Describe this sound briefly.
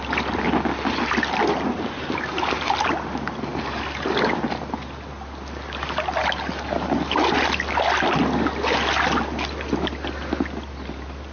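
Rubber boots wading through a shallow gravel-bottomed creek, splashing and sloshing the water with each uneven step.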